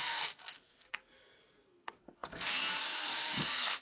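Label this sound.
cordless drill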